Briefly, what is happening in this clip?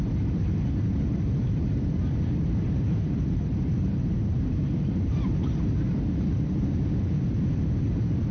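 Airbus A319 cabin noise through touchdown and rollout: a steady, loud, low rumble of engines, airflow and runway.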